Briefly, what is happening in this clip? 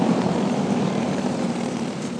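Champ kart engines running at a steady pace as the karts circle under a caution, the sound fading gradually.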